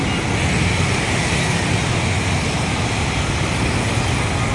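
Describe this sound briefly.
Busy city street traffic: motor scooters, cars and trucks passing with engines running, and a few short horn toots.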